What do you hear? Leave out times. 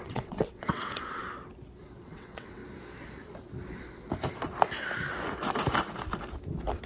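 Paper and thin card rustling and crinkling as a folded paper insert tray is lifted out of a handmade papercraft box and a small paper-wrapped piece is taken out.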